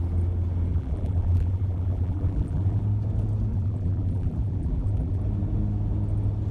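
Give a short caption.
Steady, deep drone of a vehicle's engine and tyres on the road, heard from inside the cabin while driving along.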